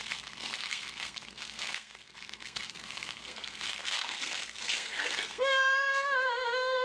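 Plastic bag and wrapping paper crinkling and rustling as a small item is unwrapped by hand. Near the end a woman sings one long, slightly wavering note, louder than the rustling.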